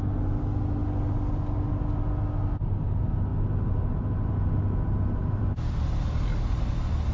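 Steady low rumble of road and engine noise inside the cab of a Ford pickup truck cruising on a highway. It drops off suddenly near the end.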